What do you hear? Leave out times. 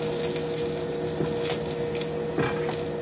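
Wooden spoon stirring thick white gravy in a skillet: a few faint taps and scrapes against the pan over a steady low hum.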